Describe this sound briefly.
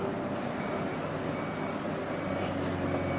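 Heavy construction machinery running steadily.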